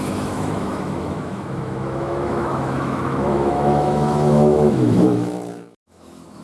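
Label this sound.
road traffic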